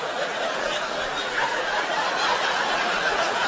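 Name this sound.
audience laughter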